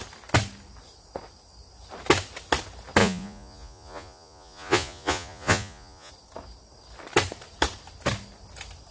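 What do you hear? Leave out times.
Steel hand axe and punch shield striking a pell of stacked rubber tires.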